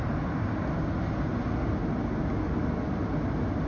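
Azur (MPM-10) rubber-tyred metro train running through a tunnel, heard from inside the car: a loud, steady rumble.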